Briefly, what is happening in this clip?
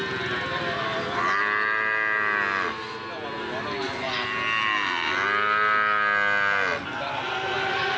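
Bali cattle mooing.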